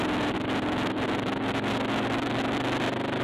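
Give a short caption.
Motorcycle engine running steadily at cruising speed, heard from on board the riding bike.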